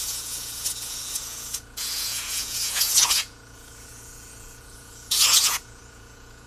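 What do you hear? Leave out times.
Compressed air hissing as it is blown through a carburetor's passages to clear out dirt. It comes in a run of short blasts.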